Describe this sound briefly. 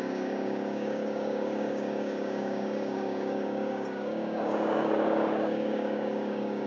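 CFMoto ATV engine running steadily at low speed.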